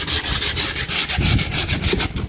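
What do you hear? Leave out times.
Sandpaper rubbed by hand along the edge of a plywood board in fast back-and-forth strokes, rounding off its edges and corners. It comes in several stretches broken by short pauses.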